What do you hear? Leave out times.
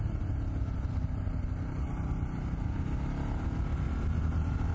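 Ducati Multistrada motorcycle engine pulling gently at low speed.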